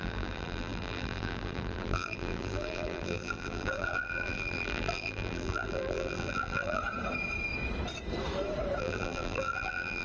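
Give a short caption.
Modern low-floor electric tram moving off close by, with a low running rumble and high-pitched steel wheel squeal coming and going.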